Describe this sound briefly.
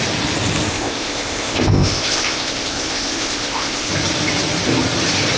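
Coconut milk poured from a carton into a clay pot of simmering chicken curry, over a steady bubbling hiss from the pot. There are a few knocks of a wooden spoon against the clay.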